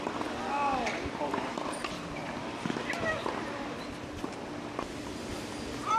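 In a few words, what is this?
tennis racket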